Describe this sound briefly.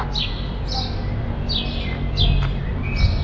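Small birds chirping over and over in short, quick notes.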